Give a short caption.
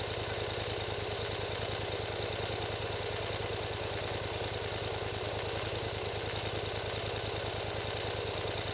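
Polaris 850 XP ATV's twin-cylinder engine idling steadily, heard from the vehicle's own rack.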